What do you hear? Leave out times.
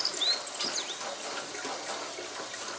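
Fuel running from a hand-cranked rotary drum pump through its hose into a jerry can, a steady gushing.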